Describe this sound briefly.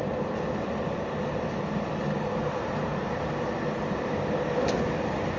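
Interior running noise of a JR Hokkaido 789 series electric limited express pulling out of a station and gathering speed: a steady rumble of wheels on rail with a motor hum.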